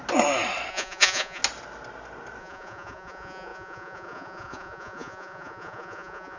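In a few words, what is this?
clicks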